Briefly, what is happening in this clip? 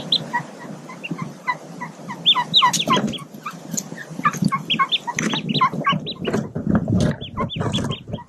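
Newly hatched mallard ducklings peeping, with many short high chirps in quick runs, mixed with a mallard hen's low, soft clucking calls.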